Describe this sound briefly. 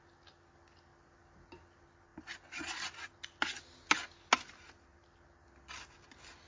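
Wooden spoon and wooden chopsticks scraping and clacking against a metal baking tray while gathering leftover noodles.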